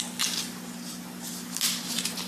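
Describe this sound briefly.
Plastic film wrapper of an instant onigiri crinkling and crackling in irregular bursts as it is peeled back from the rice, over a faint steady low hum.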